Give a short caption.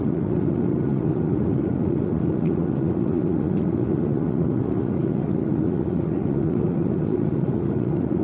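Jet airliner cabin noise in flight: a steady, even rumble of engine and airflow noise heard from inside the cabin at a window seat.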